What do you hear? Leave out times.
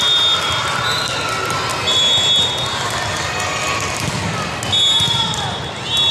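Busy indoor volleyball hall.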